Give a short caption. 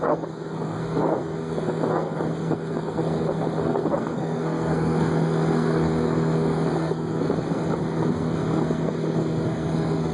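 Motorboat running steadily under way, with wind noise on the microphone.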